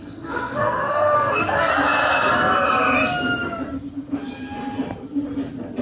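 A rooster crowing: one long call of about three seconds, followed by a shorter, fainter call near the end.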